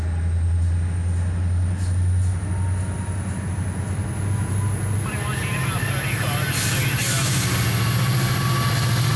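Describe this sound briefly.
Norfolk Southern EMD SD40-2 diesel-electric locomotives pulling a train past at close range. The engines' deep drone grows louder and rises in pitch as the units come by.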